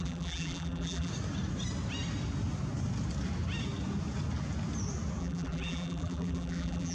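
Birds chirping: short upward-sweeping calls scattered through, with a couple of higher, quicker sweeps near the end, over a steady low rumble.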